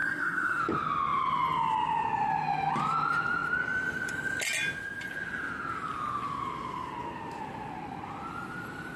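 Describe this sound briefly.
Emergency vehicle siren wailing, each cycle rising quickly, holding.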